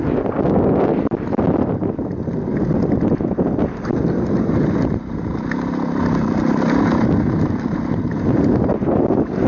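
Trials motorcycle engine running as the bike is ridden over rough grassy ground, its note and loudness rising and falling with the throttle.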